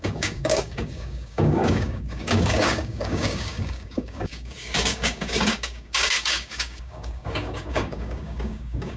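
Irregular clicks, clanks and rustles of tools and metal parts being handled during hands-on work at an oil-fired furnace, with the loudest clatters about four and a half and six seconds in.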